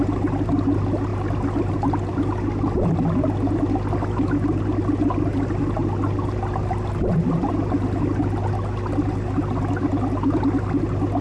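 Aquarium pump humming steadily under the fizz of bubbling water, with two soft knocks about four seconds apart.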